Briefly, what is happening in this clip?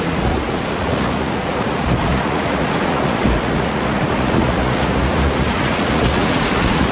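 Whitewater rapids rushing around a kayak's hull, with wind buffeting the microphone.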